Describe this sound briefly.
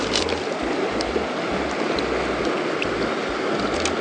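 Steady rush of river water at the bank, with splashes and crackling of dead sticks as a hooked fish thrashes in the shallows and is grabbed by hand.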